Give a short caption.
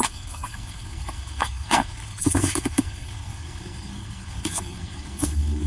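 Sparse light clicks and taps from handling a brush and the painting board while signing a finished oil painting.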